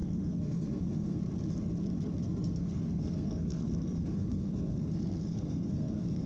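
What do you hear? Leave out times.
Cabin noise of a Boeing 737-800 on its takeoff run: a loud, steady roar from the CFM56-7B engines at takeoff thrust, heard through the cabin wall.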